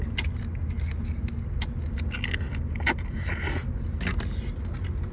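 Shell of a cooked red stone crab cracking and crunching as it is pulled apart by hand and chewed: a string of sharp cracks and clicks, one louder snap about two and a half seconds in, over a steady low rumble.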